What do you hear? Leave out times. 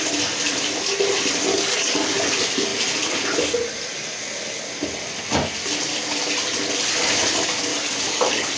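Bathtub tap running steadily into the tub, with water scooped in a plastic cup and poured over a wet dog to rinse her.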